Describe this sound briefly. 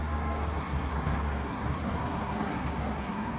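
Diesel engines of a crawler bulldozer and a wheel loader working under load, pushing and scooping rock and dirt: a loud, steady drone with a low engine hum that wavers.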